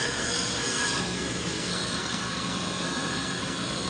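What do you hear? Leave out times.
Table saw running with a 1/8-inch blade, ploughing a shallow groove along cherry boards.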